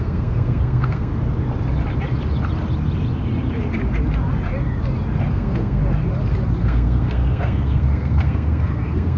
Bredeney, Essen, Deutschland - essen, baldeney lake, hügel, landing stage
An der Anlegestation Hügel der Weissen Flotte. Der Klang eines Flugzeugüberflugs über den see, dann die Ankunft eines Boots, Passagiere, die das Boot besteigen und die Abfahrt des Bootes.
At the landing station Hügel of the white fleet. The sound of a plane crossing the lake, the arrival of a boat, passengers talking and entering the boat and the departure of the boat.
Projekt - Stadtklang//: Hörorte - topographic field recordings and social ambiences
Essen, Germany, 29 April 2014